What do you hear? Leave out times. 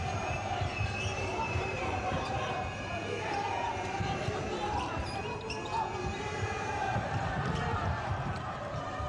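Futsal ball being kicked and bouncing on a hard indoor court, sharp knocks throughout, under the steady, repeating calls of voices in a large arena.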